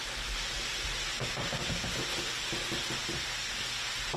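Dry pancake and waffle mix being shaken out of a cardboard box into a plastic mixing bowl. The box rattles and taps in a run of light clicks for about two seconds, with one sharp click near the end. Under it runs a steady hiss of oil frying.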